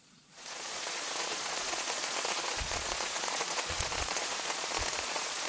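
Rain falling steadily, starting suddenly about half a second in, with a few dull low thumps in the middle.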